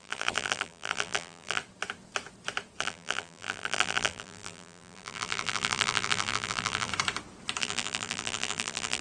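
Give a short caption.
Typing on a Razer BlackWidow mechanical keyboard with Kailh orange switches.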